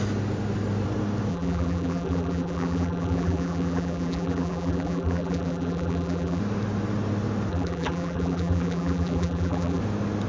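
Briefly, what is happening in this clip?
A steady low machine hum, as of an electric motor or fan running, with a few faint clicks.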